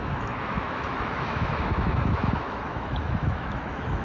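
Wind on the microphone, rumbling in uneven gusts over a steady outdoor hiss.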